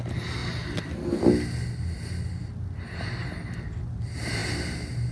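A person breathing close to the microphone, with one short voiced grunt about a second in, over a low steady hum.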